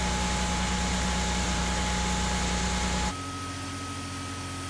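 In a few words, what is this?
diesel engine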